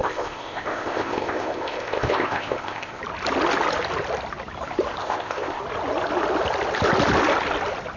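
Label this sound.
river water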